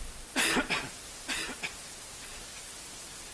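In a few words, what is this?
cough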